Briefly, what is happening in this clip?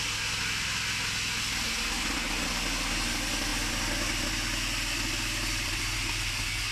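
Homemade band sawmill running and sawing through a Paulownia log.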